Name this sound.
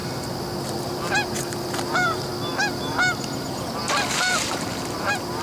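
goose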